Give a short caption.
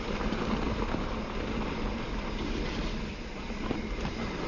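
A YT Capra mountain bike rolling over a loose, rocky trail: knobby tyres crunching on gravel and stones with the bike rattling over the bumps, a continuous rough noise.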